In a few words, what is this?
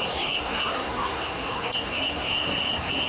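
quail chicks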